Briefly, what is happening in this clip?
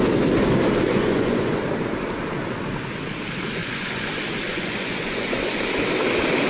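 Ocean surf.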